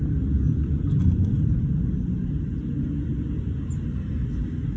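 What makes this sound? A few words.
rumble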